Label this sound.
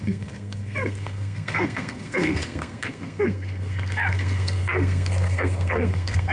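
porcupine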